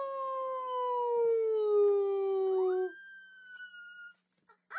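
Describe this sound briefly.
Puppy howling: two short falling whines.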